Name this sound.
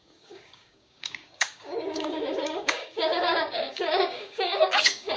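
laughter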